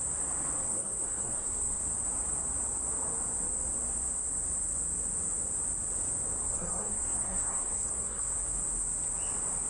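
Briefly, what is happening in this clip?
Insects calling in a steady, high-pitched, unbroken chorus.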